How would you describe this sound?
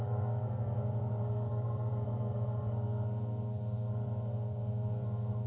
Sound effects > Objects / House appliances
shot-bangchordstring-03
A collection of sounds made banging and scratching a broken violin